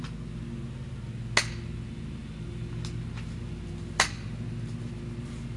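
P169 spring-powered airsoft pistol fired twice, a sharp snap about one and a half seconds in and another about four seconds in, with fainter clicks between them. A steady low hum runs underneath.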